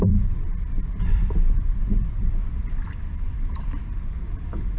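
Paddle strokes and water sloshing against the hull of a single outrigger canoe, heard close up, over a low steady rumble. The loudest sounds are two heavy thumps right at the start, with fainter, irregular splashes after.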